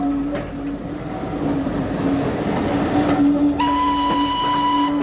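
Steam railway sounds: a steady low tone throughout, a few sharp clanks in the first half, and a single locomotive whistle blast of about a second and a half, starting about three and a half seconds in.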